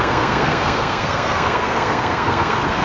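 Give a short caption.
Airbus A320's CFM56 jet engines running steadily through touchdown and rollout on a wet runway, mixed with the hiss of spray thrown up by the wheels and engines.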